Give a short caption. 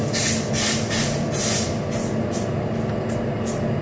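Sugar sizzling and hissing as a hot caramelizing iron is pressed onto a sugared cake top to burn it into a crust, in short irregular bursts. A steady low hum runs underneath.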